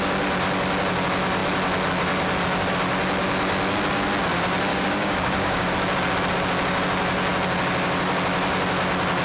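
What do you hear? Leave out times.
Flexify drone's electric motors and propellers droning steadily while the drone hovers, heard from the camera on the drone itself.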